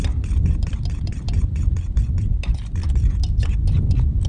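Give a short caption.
A metal fork stirring maple sugar into water in a small metal camp pot, scraping and clinking against the pot's sides. The sugar is being dissolved and heated back into syrup.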